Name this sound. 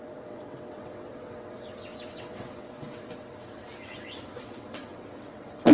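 clatter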